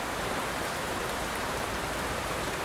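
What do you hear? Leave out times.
Steady rain falling: an even hiss with a few faint single drop ticks.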